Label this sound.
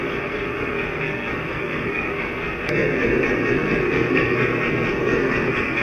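hammer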